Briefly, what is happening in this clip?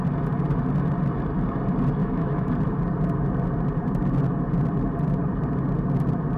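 Steady wind rush and road noise buffeting a bike-mounted camera's microphone as a road bicycle rolls along tarmac at speed.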